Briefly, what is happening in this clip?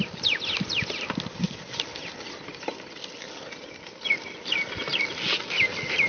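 Birds calling.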